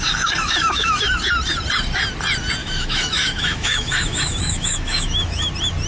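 A quick string of high, bird-like chirps, each one rising and falling in pitch, thinning out in the last couple of seconds.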